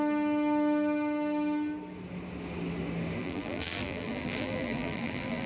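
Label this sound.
train horn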